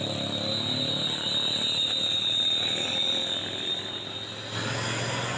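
Diesel engine of a Mitsubishi Fuso tanker truck pulling up a steep hill as it passes close and moves away, its sound fading. About five seconds in, another vehicle's engine grows louder as it approaches.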